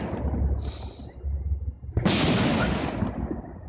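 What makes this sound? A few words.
fireworks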